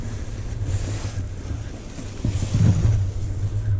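Wind buffeting the microphone: a gusting low rumble with swells of hiss.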